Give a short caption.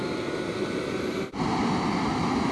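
Model-jet turbine engines running with a high whine, heard as a string of short clips that cut abruptly one to the next.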